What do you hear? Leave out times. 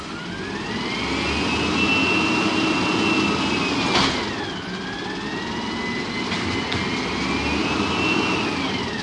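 Peterbilt 320 garbage truck with an Amrep automated side-loader, its engine and hydraulic whine rising and falling again and again as it throttles up to work the lifting arm at each cart. A few sharp clanks sound over it.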